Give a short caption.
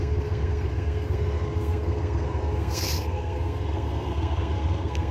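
Steady motor drone, unchanging in pitch, with a few short sharp clicks now and then.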